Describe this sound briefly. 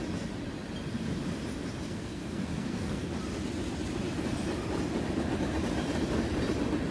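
Freight cars (tank cars and covered hoppers) of a passing train rolling by close up, steel wheels rumbling and clicking steadily over the rails.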